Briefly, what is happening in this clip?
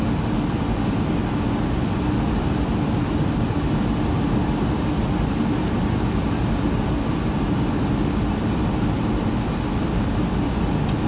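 Boeing 757-200 cabin noise on descent, heard inside the cabin beside the wing-mounted jet engine: a steady jet-engine and airflow rush with a low hum and a faint high whine, unchanging throughout.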